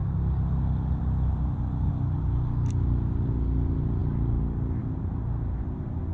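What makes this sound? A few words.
vehicle engine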